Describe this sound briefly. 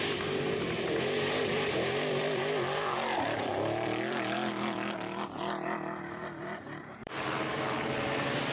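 Trophy trucks racing past one after another at high speed, each engine high-revving and loud, with the engine note falling away as a truck goes by.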